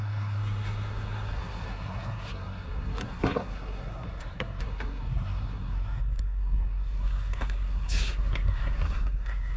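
Steady low hum of a 2003 Cadillac DeVille's 4.6 Northstar V8 idling, heard from inside the car, with rustling and one sharp thump about three seconds in.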